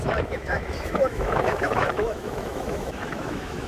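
A man's voice talking, partly buried under a steady rumble of wind on the microphone.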